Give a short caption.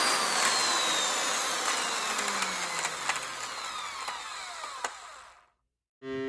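High-speed electric power-tool motor whining in three hard-cut takes, each slowing down with a falling pitch.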